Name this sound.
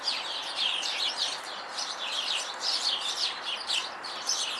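birds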